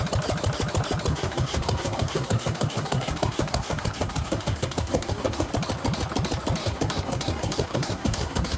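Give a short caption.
Antique Avery tractor's engine running steadily on a stationary idle, with an even, rapid beat of firing strokes.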